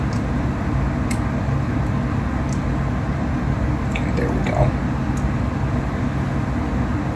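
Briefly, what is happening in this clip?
Small handling sounds from a glass tincture dropper bottle: a few faint clicks and taps over a steady low room hum.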